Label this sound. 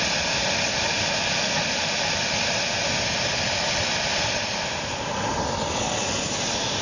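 jet turbine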